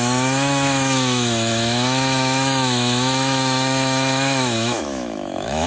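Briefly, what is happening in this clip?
Handheld chainsaw cutting through a tree limb, its motor running at a steady high speed with slight wavers in pitch as the chain bites the wood.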